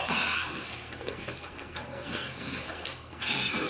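Eating noises from chicken wings in very hot sauce: smacking and chewing, with hissing breaths drawn in against the chili heat, strongest just after the start and again near the end.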